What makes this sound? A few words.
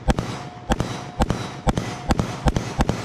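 rifle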